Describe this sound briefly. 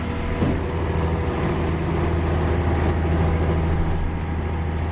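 Shrimp cutter's diesel engine running with a steady low drone, with a few light knocks now and then.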